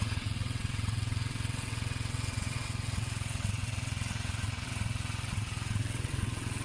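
Royal Enfield Thunderbird 500's single-cylinder engine idling steadily, loud and close. It is being run dry to burn off the last petrol left in the fuel system.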